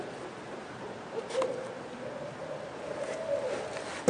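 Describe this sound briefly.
Owls hooting in the dark.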